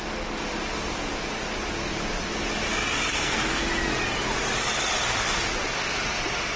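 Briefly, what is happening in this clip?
Road traffic moving over the level crossing: a steady low rumble of engines and tyres.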